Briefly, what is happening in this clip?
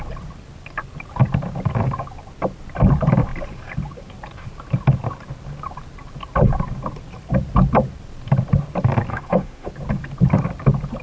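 Kayak paddle strokes.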